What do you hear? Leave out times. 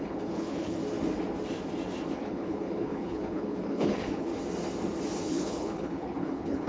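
Diesel train running along a branch line, heard from the driver's cab: a steady engine drone.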